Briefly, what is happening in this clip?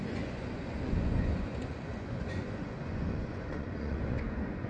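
Freight cars rolling across a steel girder railroad bridge: a continuous low rumble of wheels on rail with a few faint clicks. It fades as the last cars pass.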